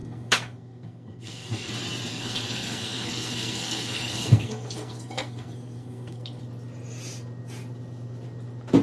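Kitchen tap running for about three seconds, then shut off abruptly. A sharp knock about half a second in, and a run of light knocks and clatters near the end.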